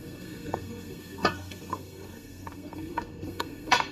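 Several light, sharp clicks and taps scattered over a low steady hum, the loudest about one and a half seconds in and another near the end. There is no die grinder or other power tool running.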